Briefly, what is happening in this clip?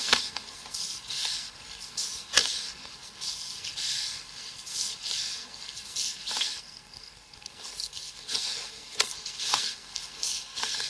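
Sewer inspection camera's push cable being pulled back out of the drain line.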